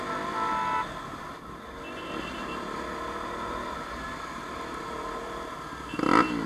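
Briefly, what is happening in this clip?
Motorcycle engines and exhausts in moving traffic.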